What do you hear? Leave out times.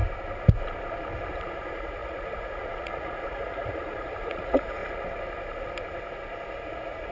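Steady hum of a boat's engine heard underwater.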